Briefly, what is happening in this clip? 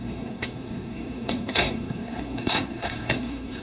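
Metal clinks and sharp snips: scissors cutting a small piece of fine metal mesh held against a steel ruler.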